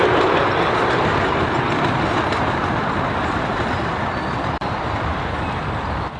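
A 7¼-inch gauge miniature passenger train running along the track, fading steadily as it moves away. The sound drops suddenly near the end.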